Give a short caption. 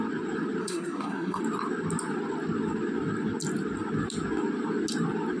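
Close-up chewing of edible slate pencil.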